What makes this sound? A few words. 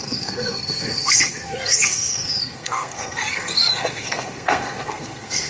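monkey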